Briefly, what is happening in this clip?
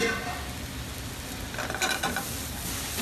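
Shallots and sliced mushrooms sautéing in butter in a stainless steel skillet on a gas burner, with a steady sizzle. Short clusters of metallic clinks and scrapes of a utensil against the pan come several times, as the mushrooms are stirred.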